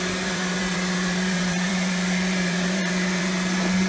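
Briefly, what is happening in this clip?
bObsweep PetHair Plus robot vacuum running as it moves across a hardwood floor: a steady motor hum with a hiss of suction and brushes.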